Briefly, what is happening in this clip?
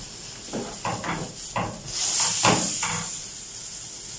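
Oiled hawawshi (bread stuffed with minced meat) sizzling in a nonstick frying pan, with a metal spatula knocking and scraping against the pan about a dozen times.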